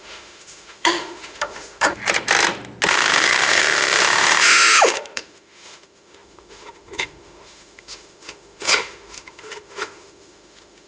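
Ratchet and tool clicks on the caliper bracket bolts, then about three seconds in a power tool runs for roughly two seconds, its pitch falling as it stops, spinning out a bracket bolt. Scattered metal clicks and a sharp knock follow as the loosened bracket is handled.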